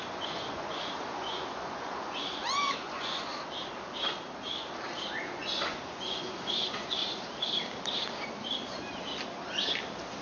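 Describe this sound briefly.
Outdoor animal calls.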